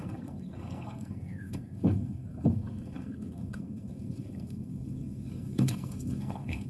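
A small boat's engine running steadily, with three dull thumps of fish on the boat's wooden floor slats as they are unhooked from the longline. The loudest thump comes in the second half.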